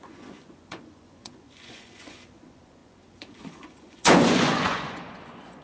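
A single shot from a 7mm-08 Remington Pachmayr Dominator single-shot pistol with a 14.5-inch barrel, about four seconds in: one sharp, loud report followed by an echo that fades over about a second and a half. A few faint clicks from handling the gun come before it.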